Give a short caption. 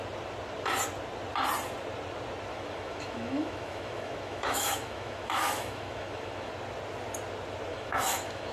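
Kitchen knife knocking on a wooden cutting board and a stainless steel bowl as diced imitation crab is scraped off the board into the bowl.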